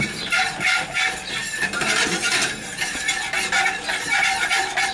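Wire whisk scraping and clinking against the sides of a stainless steel saucepan in quick, rhythmic strokes, stirring a thin milk, sugar and flour mixture, with a faint metallic ring under the strokes.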